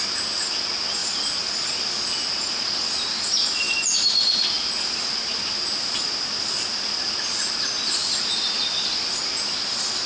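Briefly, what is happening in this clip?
Steady high-pitched drone of insects.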